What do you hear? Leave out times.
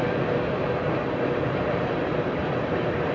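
Freight train's cars rolling across a viaduct: a steady rumble of wheels on rail with a low, even hum underneath.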